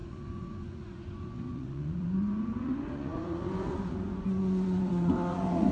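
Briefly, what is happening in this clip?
Ferrari 458 Italia's V8 engine climbing in pitch as the car accelerates.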